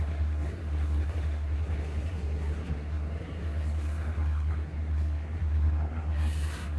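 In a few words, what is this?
freight train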